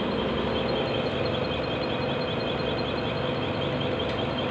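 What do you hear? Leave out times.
Diesel injector test bench running a repaired Bosch common-rail injector during its delivery and back-leakage test: a steady machine hum with the injector's rapid, even ticking as it fires.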